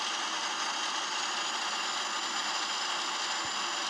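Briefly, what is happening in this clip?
Optare Solo bus engine running under way, heard from the rear of the passenger saloon: a steady loud mechanical din with rattling and high whines that rise and fall in pitch. The engine is unusually noisy, which the uploader takes for a fault.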